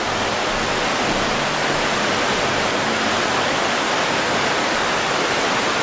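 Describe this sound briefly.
Steady rushing of a shallow river running over rocky riffles.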